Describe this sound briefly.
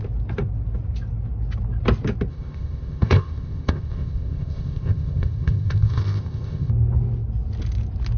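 Steady low rumble of a moving overnight highway bus, engine and road noise heard from inside a passenger compartment.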